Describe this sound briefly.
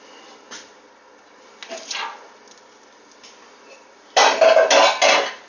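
Canned hominy being emptied into a large stainless steel stockpot: metal-on-metal clattering and knocking in short bursts.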